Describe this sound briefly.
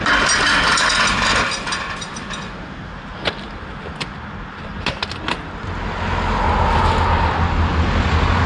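A car approaching.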